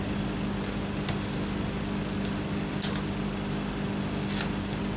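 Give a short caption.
Sparse, faint clicks and taps of a hand tool and cardstock as the backing is picked off strips of double-sided tape on a small card piece.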